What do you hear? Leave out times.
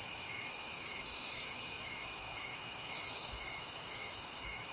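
A steady, high-pitched chorus of night crickets.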